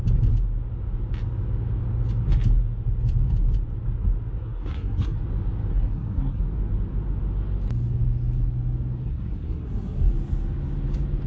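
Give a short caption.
Skoda Kodiaq's 2.0 TDI diesel engine heard from inside the cabin, running steadily while driving, with tyre and road noise over wet pavement. Scattered short clicks and ticks are heard throughout.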